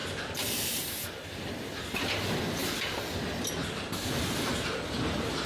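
palamides gamma502pro brochure stacking and banding machine running: a steady mechanical rattle with repeated clicks and knocks, and a short burst of hiss from its pneumatics about half a second in.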